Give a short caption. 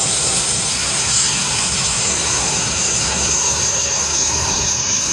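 Modified pulling tractor's turbine engine at full power under load, pitch climbing.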